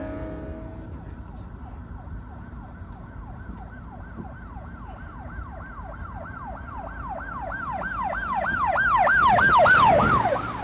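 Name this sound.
siren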